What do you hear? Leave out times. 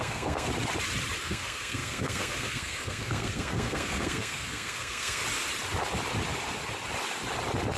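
Rough sea surf washing in strong wind, with gusts buffeting the microphone in repeated thumps.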